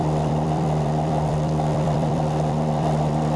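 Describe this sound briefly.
A motor running steadily at one constant pitch, without revving or change.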